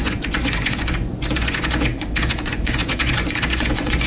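Rapid typing on a computer keyboard, a quick run of key clicks with a brief pause about a second in.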